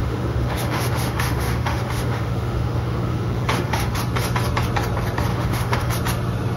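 Paintbrush bristles scratching and dabbing on canvas in quick short strokes, laying on acrylic fur texture, in two runs with a brief pause between. A steady low hum runs underneath.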